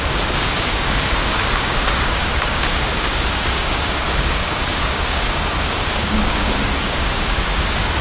poplar woods, Drava river, Slovenia - creaks, winds, distant traffic hum